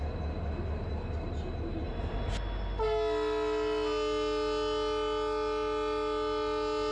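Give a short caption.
Train running with a steady low rumble.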